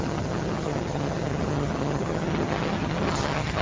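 Four-wheeler (ATV) engine running steadily at speed, a constant low hum under heavy wind buffeting on the microphone.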